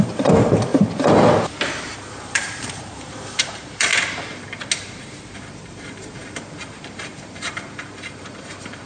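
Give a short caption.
Clicks and knocks of parts and tools being handled at the side of a Subaru transmission in the engine bay.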